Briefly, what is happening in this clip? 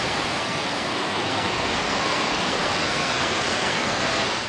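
Steady wash of distant ocean surf and wind.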